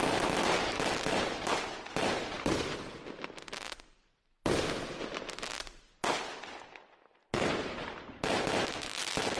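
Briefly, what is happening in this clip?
Aerial fireworks shells bursting one after another, each sharp bang trailing off in crackle. The sound cuts off abruptly a few times into short stretches of silence.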